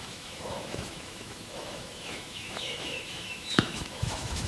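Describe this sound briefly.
A single sharp click.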